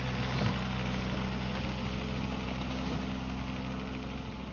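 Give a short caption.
Mini excavator's diesel engine running steadily.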